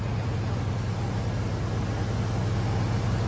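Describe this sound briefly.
Forklift running with a steady low engine hum that grows slowly louder, as it holds and lowers a vertical baler on its forks.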